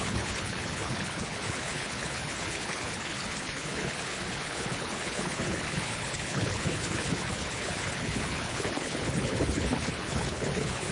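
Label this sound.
thunderstorm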